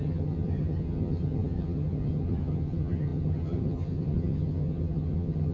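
Cabin noise inside an Airbus A320 rolling out on the runway after touchdown: a steady, loud low rumble from the airliner's engines and wheels, with one brief click near the end.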